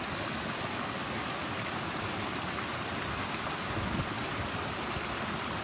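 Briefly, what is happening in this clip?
Small rocky stream tumbling around a boulder in a low cascade.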